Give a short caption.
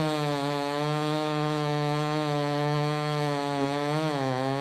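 A Proyama 68cc two-stroke chainsaw runs at full throttle cutting through a thick log.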